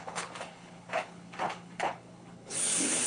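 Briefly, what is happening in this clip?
A few light clicks.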